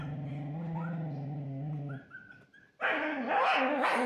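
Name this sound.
dog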